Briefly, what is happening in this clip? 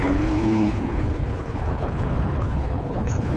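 Dirt bike engine revving up and down as it is ridden along a trail.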